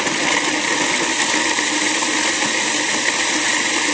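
Cuisinart Pro Classic food processor switched on abruptly and running steadily, its blade chopping chunks of raw cauliflower and parsnip that bounce around in the bowl.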